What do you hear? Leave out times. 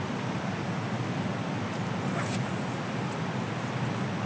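Steady rushing of a fast-flowing river, an even, unbroken noise.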